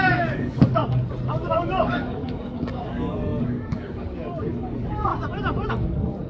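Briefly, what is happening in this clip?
Players' shouts and calls over background chatter during a jokgu rally.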